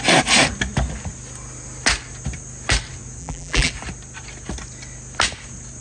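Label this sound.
scraping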